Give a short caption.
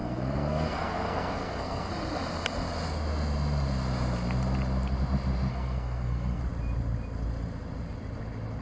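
4x4 engines revving up and down as the vehicles push through deep water.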